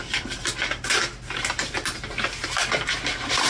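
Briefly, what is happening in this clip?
Brown kraft paper packaging rustling and crinkling in irregular crackles as it is unwrapped from a hardcover book.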